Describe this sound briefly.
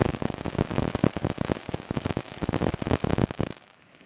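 Ground fountain firework spraying sparks.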